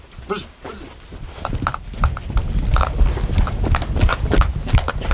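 Footsteps on a hard floor and the knocks and rubbing of a hand-held camera being carried, a quick, irregular run of clicks and thuds with a low rumble that builds from about one and a half seconds in.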